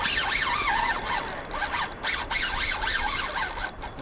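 Spinning reel being cranked while fighting a hooked fish: a steady whirring whine from the reel, wavering up and down in pitch as the handle turns.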